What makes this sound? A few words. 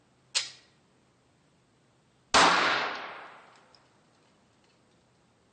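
pistol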